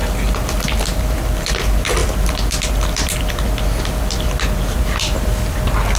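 A kitten eating treats from a ceramic bowl: irregular crisp crunches and clicks as it chews and noses the food around the bowl.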